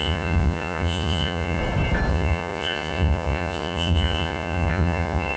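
A bell ringing, struck about once a second, over the low rumble of an approaching freight train's diesel locomotive.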